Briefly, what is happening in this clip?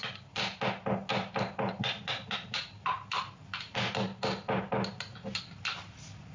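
Metal spatula clicking and scraping on a flat iron griddle (tawa) as leftover rotis are reheated in oil.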